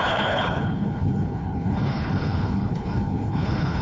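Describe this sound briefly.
Ambient soundtrack: a steady held tone over a low rumble.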